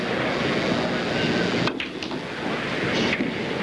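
Steady hiss and room noise of an old broadcast recording, with a sharp click or two about two seconds in from a pool cue striking the cue ball and the balls knocking together on the shot.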